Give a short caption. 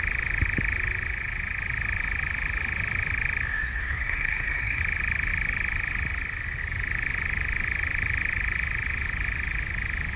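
Male European nightjar churring.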